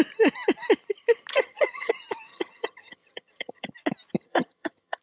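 Laughter: a run of short giggles, about four a second at first, growing fainter and farther apart toward the end.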